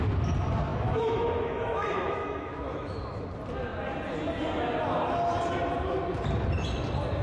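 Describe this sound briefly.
A futsal ball being kicked and bouncing on a wooden sports-hall floor, with players' shouts echoing through the large hall.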